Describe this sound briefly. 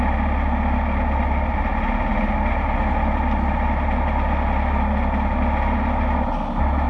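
Amphibious bus engine running steadily under load as the bus motors through the water.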